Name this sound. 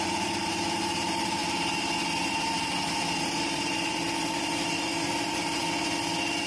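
spray gun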